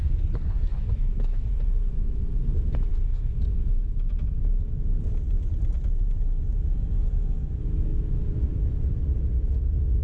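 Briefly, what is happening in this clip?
An RV driving at road speed, heard from inside the cab: a steady low rumble of engine and road noise, with a faint hum that comes and goes.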